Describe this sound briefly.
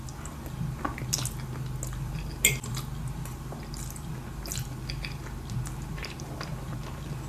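Close-miked ASMR eating sounds: wet chewing and mouth smacks while eating soft spaghetti in tomato sauce, with frequent sharp clicks and a few louder ones.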